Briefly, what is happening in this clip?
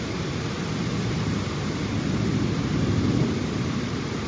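Heavy rain falling steadily.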